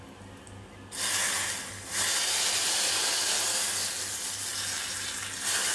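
Hot ghee tadka with dried red chillies and spices poured into simmering kadhi, sizzling loudly as it hits the curry. It starts about a second in with a short burst, then comes back as a longer sizzle and swells again near the end as more is poured.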